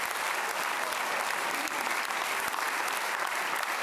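Theatre audience applauding steadily, a dense even clapping from a large crowd during curtain calls.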